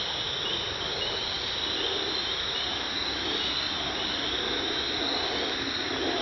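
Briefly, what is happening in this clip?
A steady high-pitched trilling chorus with a fast, even pulse.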